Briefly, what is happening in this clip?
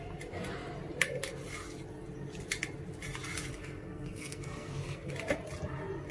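Kitchen knife cutting soft homemade tofu into cubes on a stainless steel plate: faint scattered clicks and scrapes where the blade meets the plate, over a low steady hum.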